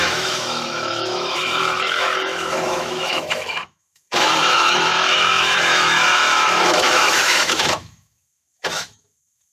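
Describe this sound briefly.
Power saw cutting through the ends of 2x4 roof rafters to trim them flush with the top of the wall.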